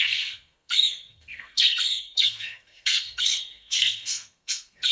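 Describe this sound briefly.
A budgerigar chattering and warbling: a fast, busy run of short chirps and squawky notes with a few brief pauses.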